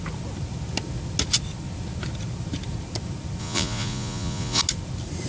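Sparse light clicks and taps of small tools and metal parts being handled during a camera body teardown, the loudest a quick double click near the end, over a faint low hum.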